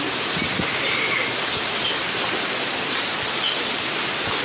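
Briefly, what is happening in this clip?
Outdoor ambience of small birds chirping in short scattered calls over a steady hiss, with a few sharp ticks.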